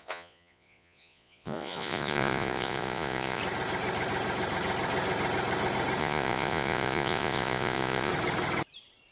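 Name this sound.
engine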